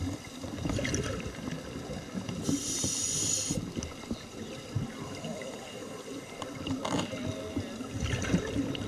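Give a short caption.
Scuba diver breathing through a regulator underwater.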